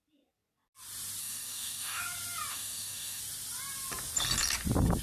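Silent for about a second, then the steady hiss of a phone recording with a few faint cat meows. Near the end, loud bumps and rumbling from the phone being handled.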